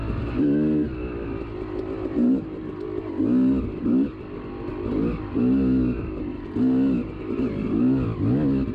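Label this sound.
dirt bike engine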